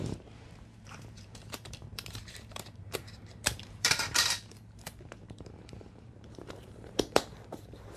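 Clear adhesive tape pulled off a handheld tape dispenser and torn, the loudest rasp about halfway through, among small clicks and crinkles of tape and cardboard being handled.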